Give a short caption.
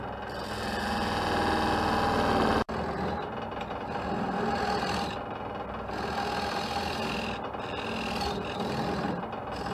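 Wood lathe spinning a dry maple platter blank while a turning tool cuts its face: a rough scraping of steel on wood that swells and eases in strokes, over the steady hum of the lathe's motor.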